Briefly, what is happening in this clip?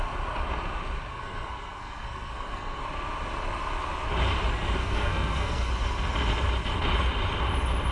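Motorcycle on the move, its engine running steadily under a heavy low rumble of wind noise.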